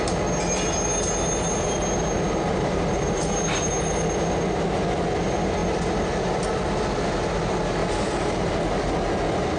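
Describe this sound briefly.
EMD GP38-2 diesel locomotives, two-stroke V16 engines, running steadily as they pass close by at low speed, with scattered clanks from the train.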